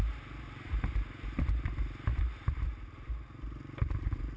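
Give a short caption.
350X ATV engine running under way at varying throttle, with heavy wind rumble on the microphone.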